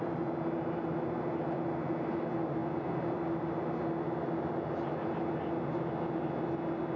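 Steady cabin noise inside a Boeing 737-700 in flight: the CFM56-7B turbofans' drone and rushing airflow, with a steady low hum running through it.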